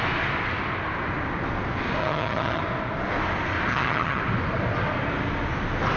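Steady ice rink noise during a youth hockey game: skates scraping on the ice and play going on, with a brief faint call or shout partway through.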